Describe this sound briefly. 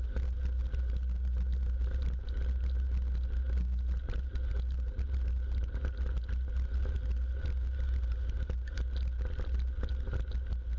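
Mountain bike riding fast over a rough grassy track, heard through a handlebar-mounted GoPro Hero3: a loud, steady low rumble of tyres and wind on the microphone, with scattered small rattles and clicks from the bike over bumps.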